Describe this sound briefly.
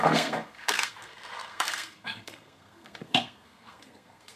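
Sheet-metal casing of a TIG welder being worked loose and lifted off its chassis: a string of metal clanks and rattles.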